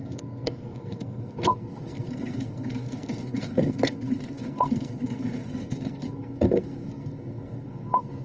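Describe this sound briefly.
Soft rubbery spiked fidget bracelets being squeezed and handled, with quiet rubbing and clicking.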